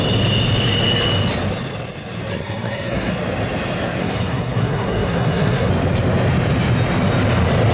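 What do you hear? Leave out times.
Intermodal freight cars rolling past at close range: a steady rumble of steel wheels on rail.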